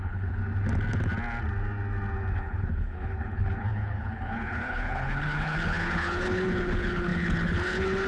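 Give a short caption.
Rotax Max 125cc two-stroke kart engine heard onboard, its revs wavering and dipping through the bends.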